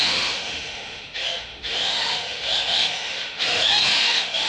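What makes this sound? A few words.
RC car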